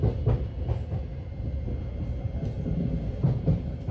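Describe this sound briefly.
Inside a Thameslink electric train running along the line: a steady low rumble of wheels on track with a faint steady hum. Now and then a sharp click or knock comes from the wheels passing over rail joints or points.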